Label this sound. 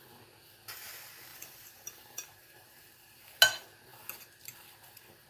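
fork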